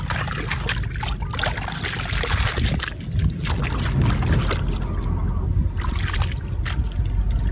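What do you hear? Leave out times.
Bare hands scooping wet mud and muddy water out of a hole and packing it onto a mud bank: irregular splashing and sloshing.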